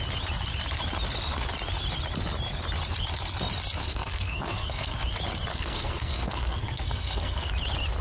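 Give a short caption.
Footsteps crunching over loose stones and gravel.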